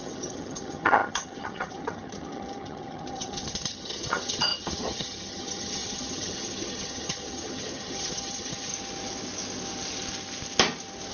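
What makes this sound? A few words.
frying butter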